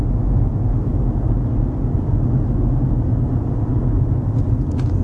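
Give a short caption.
Steady low rumble of road and engine noise inside a moving car's cabin at freeway speed.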